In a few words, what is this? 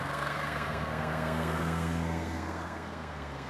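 traffic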